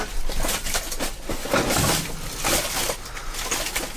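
Thin plastic trash bag crinkling and rustling, with packaged goods and boxes shifting and knocking, as a gloved hand rummages through the bag's contents.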